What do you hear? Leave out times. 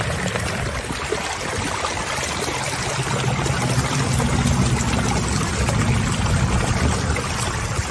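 Water splashing steadily down a stone waterfall into the pond.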